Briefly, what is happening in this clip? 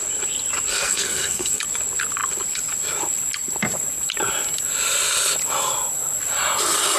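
Eating sounds: breathy slurps of hot soup from a wooden ladle, several times, among many sharp clicks and taps of the ladle on a metal wok and prawns being handled. A steady high insect drone runs underneath.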